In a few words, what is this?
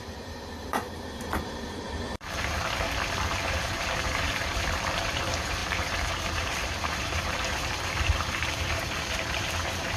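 boiling water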